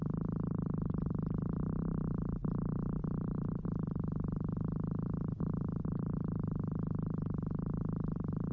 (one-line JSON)
{"title": "Hibiscus Rosa Sinensis, Botanical Gardens", "date": "2011-07-09 16:08:00", "latitude": "56.95", "longitude": "24.06", "altitude": "12", "timezone": "Europe/Riga"}